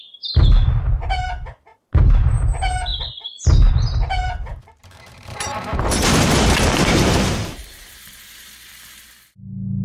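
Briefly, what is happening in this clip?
Chicken clucking.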